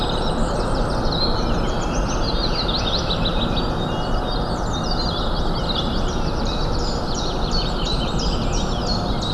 at the river Löcknitz, Grünheide - morning ambience with aircraft and distant train
early morning at the Löcknitz, a small river in east germany. attracted by the calls of bird i could not identify. it's a pity that there's a constant rumble of aircrafts, and distant freight train traffic. no such thing like silence...
(SD702, MKH8020 AB)
Grünheide (Mark), Germany, 30 April 2016